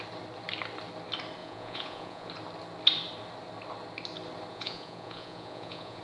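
Someone eating: small wet clicks and smacks of chewing, coming irregularly about every half second, the loudest about halfway through. A faint steady hum runs underneath.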